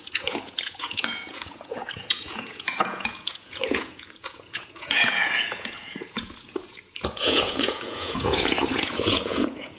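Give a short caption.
People eating ginseng chicken soup: slurping broth from bowls and chewing, with frequent clicks of chopsticks and spoons against ceramic bowls.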